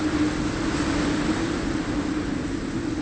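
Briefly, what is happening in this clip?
Steady rushing wind with a low moaning howl that wavers slightly in pitch.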